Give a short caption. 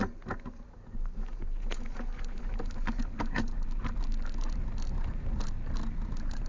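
Mountain bike rolling downhill over a rocky dirt road: wind rumbling on the microphone, with tyres crunching on loose stones and the bike rattling and knocking over bumps.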